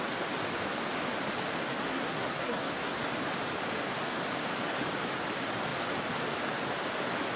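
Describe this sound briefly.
Steady rush of a shallow river running over stones and gravel, an even hiss that holds at one level throughout.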